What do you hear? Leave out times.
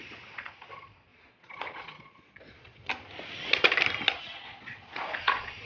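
Plastic toy blocks and a plastic toy tractor knocking and clattering as a small child handles them, with irregular sharp clicks and rustling.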